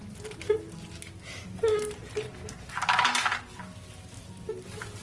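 Raw sangak dough being laid and pressed onto a tray of hot pebbles: scattered clicks of the stones and light sizzling, with a short hiss about three seconds in.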